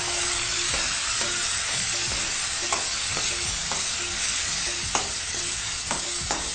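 Ground tomato paste sizzling in hot oil tempered with mustard seeds and asafoetida, in an aluminium kadai, as it is stirred. A wooden spatula knocks and scrapes against the pan about a dozen times over the steady sizzle.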